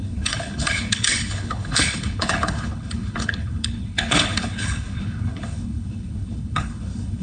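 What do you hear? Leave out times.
Rubber sealing ring being handled against an aluminium pressure cooker lid: scattered scraping, rubbing and light clicks as the gasket is pulled from and worked around the lid's rim, over a low steady hum.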